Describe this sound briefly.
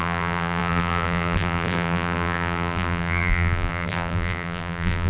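Outdoor background.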